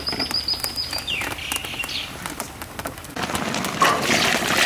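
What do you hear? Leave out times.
Metal ladle scraping and knocking against a large iron wok while braised pork in sauce is stirred, over a sizzling hiss.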